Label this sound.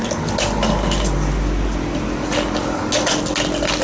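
treat ball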